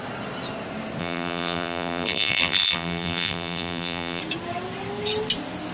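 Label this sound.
metal parts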